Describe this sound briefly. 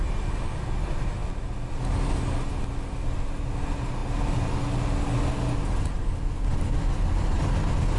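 X305 diesel railcar running along the track, heard from inside the driver's cab: a continuous low engine and running rumble.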